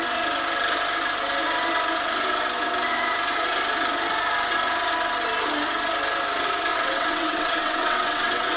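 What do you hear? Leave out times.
Steady machine hum with several steady tones, unchanging in level.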